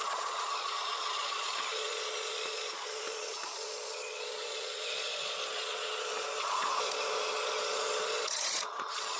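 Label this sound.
RC truck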